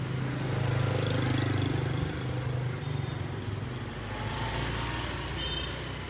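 Small motorbike engine running close by with a steady low hum, loudest in the first couple of seconds and then fading.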